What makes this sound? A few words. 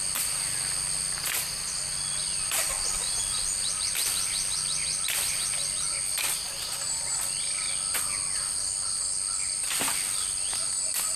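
machete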